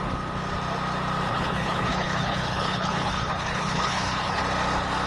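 A small engine on a light fire-rescue vehicle running steadily at a constant speed, a low hum with a thin steady whine above it.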